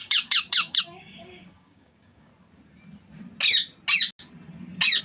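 Baby Indian ringneck (rose-ringed) parakeet calling: a quick run of five short, high-pitched squawks, each falling in pitch, then after a pause of about two seconds three more single squawks.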